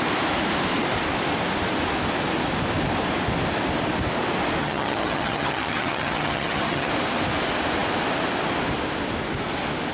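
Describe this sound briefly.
Sea surf breaking and washing over a sandy, rocky shore.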